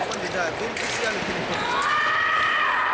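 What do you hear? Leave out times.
Fencers' footwork on the piste: short sharp stamps and squeaks of shoes as they advance and retreat.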